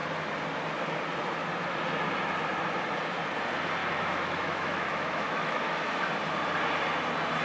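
Tug's diesel engines running steadily as the tug-barge passes close by, a low even drone.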